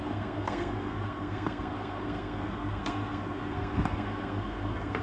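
Tennis balls struck by rackets during a practice rally on a clay court: a few sharp pops a second or more apart, the clearest about three seconds in, over a steady background hum.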